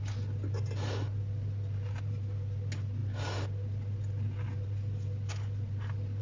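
Thin wooden skewers being pulled out of a baked bread loaf: a few short, scratchy rustles and scrapes, over a steady low hum.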